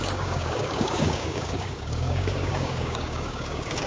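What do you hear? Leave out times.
Car engine driving slowly over a rough off-road dirt track, revving up and down with the bumps, with knocks and rattles from the car as it jolts.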